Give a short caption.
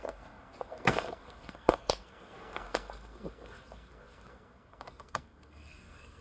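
Small pen-style electric screwdriver running in short spells as it backs out the bottom-case screws of an HP 14-cf laptop.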